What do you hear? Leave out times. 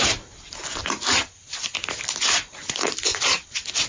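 Hands squeezing and pressing a large mass of glossy slime, giving irregular wet clicks and pops as trapped air pockets burst.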